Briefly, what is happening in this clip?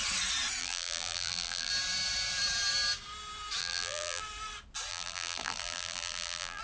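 1:14 scale RC Caterpillar 330D excavator working, its small electric motors and gearboxes whining in a string of short runs whose pitch rises and falls as the boom, arm and bucket move, with brief pauses between moves.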